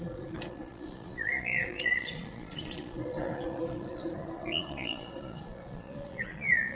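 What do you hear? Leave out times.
Brahminy starlings calling while they feed.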